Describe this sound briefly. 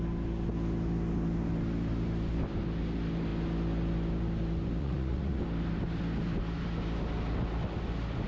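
Outboard motor of a small fiberglass fishing boat running steadily under way, with water rushing past the hull.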